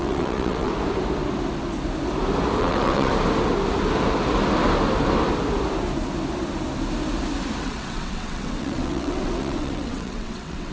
wind draft loop 1
An indoor recording of a strong wind/draft blowing through the window/door gaps, edited to loop seamlessly.
air, airflow, ambience, blow, current, door, draft, gap, gust, home, house, household, loop, nature, storm, strong, weather, wind, window